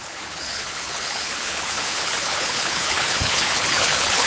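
Steady rushing of a small river's flowing water, a soft hiss that fades in and grows louder, with one soft thump about three and a half seconds in.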